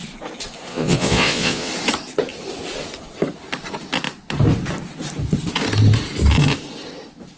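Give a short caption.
A knife blade cutting through the packing tape and cardboard of a shipping box, with irregular scraping, tearing and crackling as the blade is drawn along and the box is handled.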